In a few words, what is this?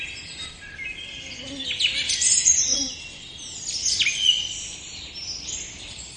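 bird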